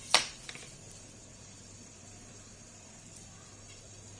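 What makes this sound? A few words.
tap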